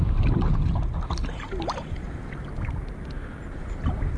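Small waves of lake water sloshing and splashing around a camera at the waterline, with a low rumble of water and wind on the microphone. The rumble eases after about the first second, and scattered sharp drips and splashes run through.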